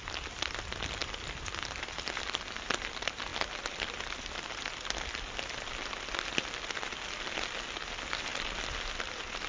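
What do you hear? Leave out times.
Steady rain, with many separate drops tapping on an umbrella overhead over the continuous hiss of rain on a wet street.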